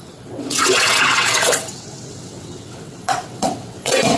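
Water poured from a glass into a pressure cooker over washed toor dal, a splashing pour lasting about a second. Near the end come two light clicks and a louder knock of a vessel being handled.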